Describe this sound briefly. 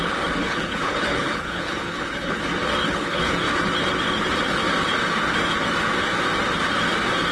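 Yamaha NMAX 155 scooter running along a highway.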